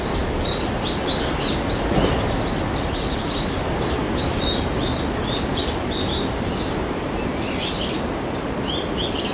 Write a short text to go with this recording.
Birds singing, Sound of the waves, Zoom H2n MS +XY